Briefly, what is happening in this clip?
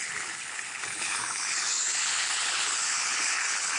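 Masala-coated puti fish sizzling loudly in hot mustard oil in a kadai, just tipped into the pan and turned with a metal spatula.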